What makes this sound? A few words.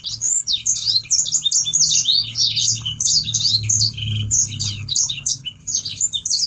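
songbird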